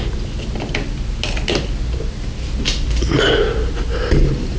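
A few small clicks as the newly installed LED lights on a zero-turn mower are switched on, then one sharper knock near the end, over a low steady hum.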